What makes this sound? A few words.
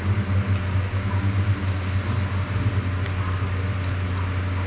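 room hum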